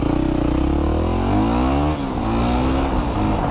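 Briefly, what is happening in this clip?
Yamaha WR250R's single-cylinder four-stroke engine heard from the rider's seat.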